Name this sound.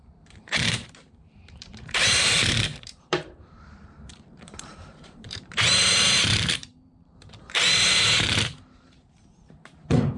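power drill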